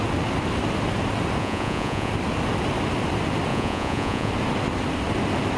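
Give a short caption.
Flexwing microlight trike in cruise flight: a steady rush of airflow and wind on the microphone, with the low, even drone of the pusher engine and propeller beneath it.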